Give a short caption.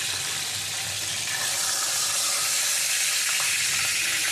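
Hot oil sizzling steadily around hilsa fish head pieces deep-frying in a kadai.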